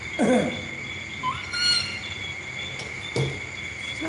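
Crickets chirping steadily in a high, even tone. A loud, short, falling voice-like call cuts in about half a second in, and a brief high squeak follows about two seconds in.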